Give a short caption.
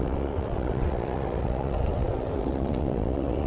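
Steady rush of churning tailwater released through a dam's running generators, with wind buffeting the microphone.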